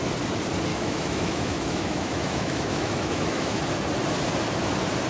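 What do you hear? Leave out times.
Water rushing steadily over a small rocky waterfall and down a stream cascade.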